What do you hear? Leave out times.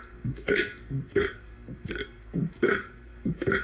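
A man burping the alphabet, each letter shaped in one short burp.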